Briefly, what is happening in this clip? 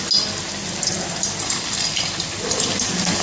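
Sabudana vadas (potato and sago balls) deep-frying in oil and ghee kept on high flame, a steady sizzle with scattered sharp pops and crackles.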